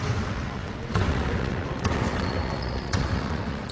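A basketball being dribbled on a hardwood court, bouncing about once a second and echoing in a large hall. Brief high shoe squeaks come near the end.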